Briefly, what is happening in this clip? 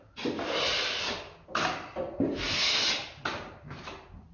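Steel joint knife scraping along the edge of a plaster cornice, cleaning off cornice cement in many short, irregular strokes with brief pauses between them.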